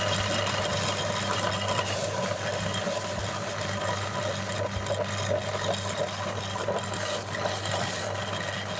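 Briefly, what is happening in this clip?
Motor-driven aluminium meat grinder running steadily, its auger crushing hard coloured cookies into crumbs: a constant motor hum under a stream of small crackling crunches.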